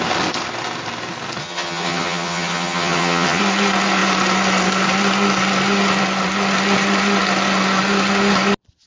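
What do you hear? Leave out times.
Countertop blender running at full power, crushing ice cubes, banana and ice cream into a chocolate milkshake.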